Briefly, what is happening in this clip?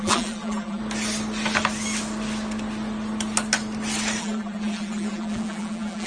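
Steady machine hum, with repeated hand scraping strokes and a few sharp clicks as excess edge banding is trimmed along the edge of a wooden tabletop.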